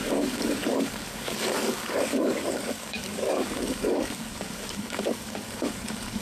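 Wooden spoon stirring chopped vegetables in simmering red wine in a cast-iron Dutch oven: uneven scraping strokes about every half second over a steady sizzle, with a single sharp click about three seconds in.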